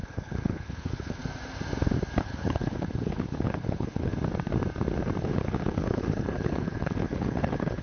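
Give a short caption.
Wind buffeting the microphone on a moving electric motorcycle, over a steady faint whine from its Briggs & Stratton E-Tek electric motor drive running on 24 volts.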